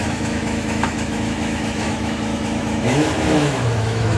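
Two drag-racing cars, a VW Beetle and a dark saloon, held at steady revs on the start line. About two and a half seconds in they launch, and the engine notes climb and shift as they pull away.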